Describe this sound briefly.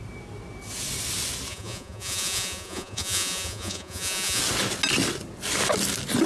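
Slime being squeezed and kneaded by hands in a glass bowl: a quick run of crackling, squishing pops as air pockets in the slime are pressed out.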